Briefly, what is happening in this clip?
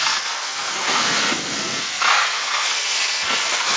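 Skis hissing and scraping over packed snow while skiing downhill, mixed with wind buffeting the microphone.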